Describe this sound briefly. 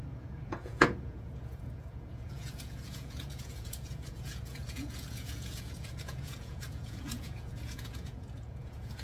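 Rustling and light clicks of artificial flower stems and foliage being handled and pushed into a floral arrangement.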